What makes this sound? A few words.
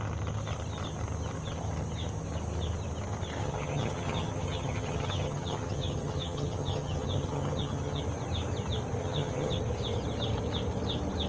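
chick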